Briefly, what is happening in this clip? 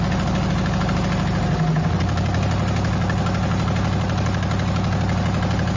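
Fishing boat's engine running steadily under way.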